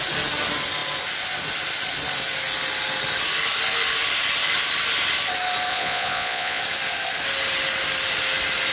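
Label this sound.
power tool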